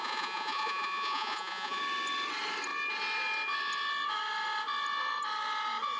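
Two-tone German-style fire engine siren from a scale RC fire truck's sound module, alternating steadily between a high and a low note, each held about two-thirds of a second.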